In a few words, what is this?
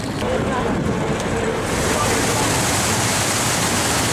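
sea water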